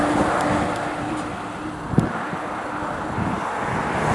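Heavy lorry passing on the main road and fading away, its tyre noise and steady engine drone falling off. There is a single sharp knock about two seconds in, and road noise swells again near the end as the next truck comes up.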